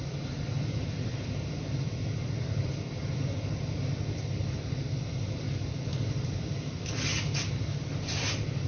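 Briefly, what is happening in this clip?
Steady low room hum with scattered light clicks and handling noises.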